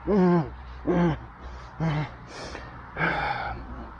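A man groaning in pain after a mountain-bike crash: three short pitched groans about a second apart, then a longer breathy gasp near the end.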